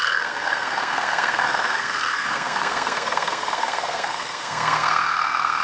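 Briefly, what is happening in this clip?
End mill on a vertical milling machine taking a roughing cut across a small steel part, over a steady loud hiss from the spray nozzle aimed at the cutter.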